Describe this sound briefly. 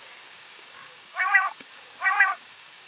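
Common quail calling.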